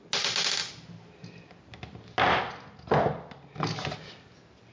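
A quick rattle of about ten sharp metallic clicks, then two loud sharp knocks and a lighter one: an old switch and its wiring being handled against a metal electrical wall box.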